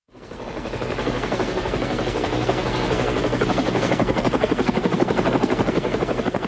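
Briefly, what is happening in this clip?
Small electric motor spinning the propeller of a homemade plastic-bottle toy helicopter: a fast, even chopping buzz with a thin high whine.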